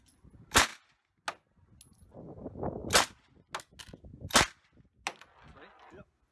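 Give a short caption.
A fully automatic firearm being shot.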